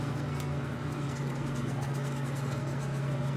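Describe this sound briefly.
Single-edge razor blade lightly scraping leftover glue residue off a glass LCD lens, many quick short scratching strokes, over a steady low hum.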